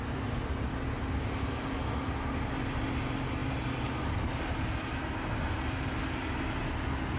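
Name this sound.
ferry engine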